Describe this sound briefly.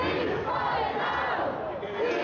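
Crowd of marching protesters chanting and shouting slogans together, many loud voices.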